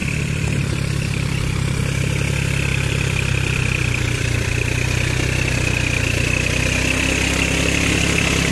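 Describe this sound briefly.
New Holland 4710 Excel tractor's three-cylinder diesel engine running steadily as the 4WD tractor works through paddy mud.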